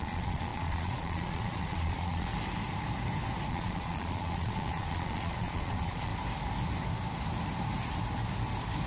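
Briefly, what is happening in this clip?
Water at a steady rolling boil in a small steel saucepan on a gas stove, with whole spices in it.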